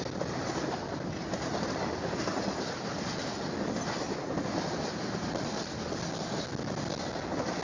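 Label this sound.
freight train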